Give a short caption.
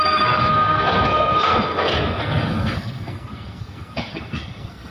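Goods train of hopper wagons rolling slowly past: rumble with irregular clacks of wheels over rail joints.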